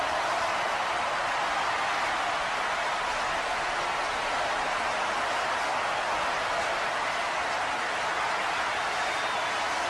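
A loud, steady hiss of noise with no tone or rhythm in it.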